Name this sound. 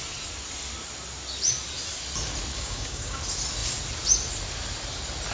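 bird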